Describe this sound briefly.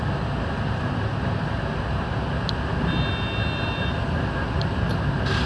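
Electric commuter train running, heard from inside the front car: a steady low rumble of wheels and motors.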